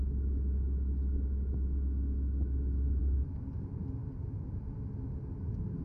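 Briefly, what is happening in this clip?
Cabin noise inside a Boeing 737 MAX on the ground.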